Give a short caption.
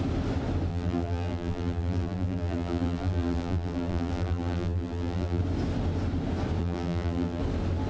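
Boat engine running steadily under way, a loud low drone with a constant hum and water noise over it.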